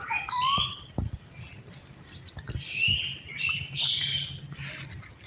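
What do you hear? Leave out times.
Birds chirping.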